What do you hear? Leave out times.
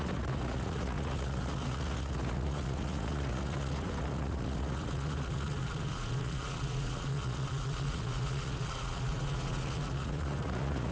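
Camera drone's propellers running, picked up by the drone's own microphone: a steady low hum over a dense hiss.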